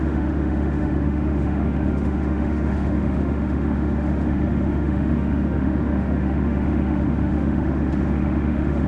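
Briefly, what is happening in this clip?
Auxiliary power unit of a parked UH-60M Black Hawk running steadily before engine start, rotor still stopped: a steady hum with several held tones.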